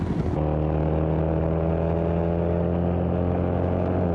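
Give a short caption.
Yamaha Bolt's air-cooled V-twin running through a ForceWinder full-system exhaust while riding at highway speed.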